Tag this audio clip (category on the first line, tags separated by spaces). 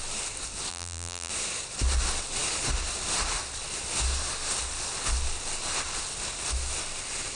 Sound effects > Objects / House appliances
bag Blue-brand Blue-Snowball element foley movement plastic tumble wind